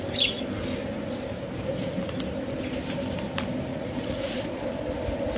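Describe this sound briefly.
Small birds chirping.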